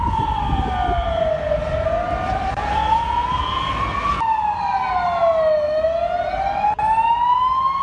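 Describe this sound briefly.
Emergency vehicle siren in a slow wail.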